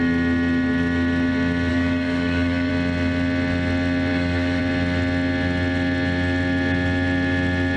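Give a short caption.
Mercury 150 outboard motor running under way at a steady pitch, heard close up at the engine.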